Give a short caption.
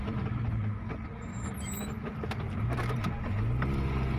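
Pickup truck engine running at low revs as the truck creeps down a steep gravel slope.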